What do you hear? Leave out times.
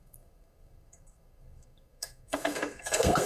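Recoil starter cord of a small 1 kW petrol generator pulled, the engine turning over quickly without firing, cranked with its spark plug out to test for spark. The spark jumps only every other time.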